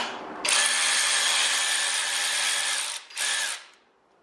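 Cordless power driver on a long socket extension spinning out an engine bolt: one steady whir of about two and a half seconds, then a short second burst.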